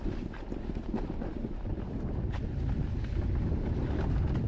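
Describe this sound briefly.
Ride noise from an electric mountain bike rolling over a grassy, bumpy forest trail: wind on the microphone and the rumble of the tyres, with many small knocks and rattles from the bike over the bumps.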